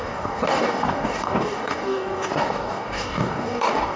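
Tennis racket striking a ball on a serve, a sharp pop about a second in, then a second hard hit near the end, with lighter knocks of the ball bouncing on the clay court in between.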